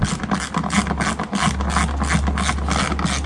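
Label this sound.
ratchet wrench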